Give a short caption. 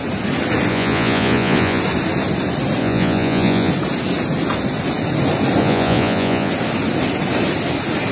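Muddy flash-flood water rushing past in a fast torrent: a loud, steady roar of water.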